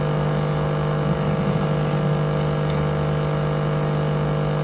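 Steady electrical mains hum, several even tones with a faint hiss of room noise beneath.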